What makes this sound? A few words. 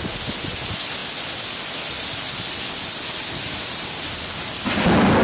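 rain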